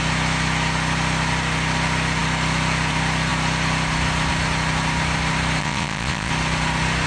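Small engine of an AGT Industrial QH12R mini excavator running steadily at idle. About three and a half seconds in, its deepest note starts to waver and pulse.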